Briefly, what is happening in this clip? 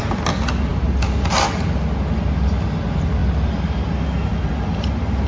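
Plastic toy food pieces handled over a clear plastic blister tray.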